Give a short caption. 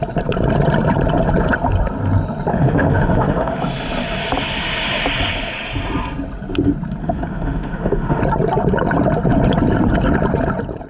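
A scuba diver breathing through a regulator, heard on an underwater camera: rumbling, gurgling exhaled bubbles.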